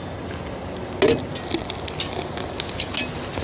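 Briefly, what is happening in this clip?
A utensil clinking and scraping against the side of a Dutch oven while stirring soda into dry cake mix.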